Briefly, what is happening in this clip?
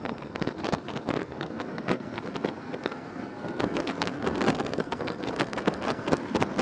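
Honda VFR750's V4 engine running at road speed, with heavy wind buffeting on the microphone.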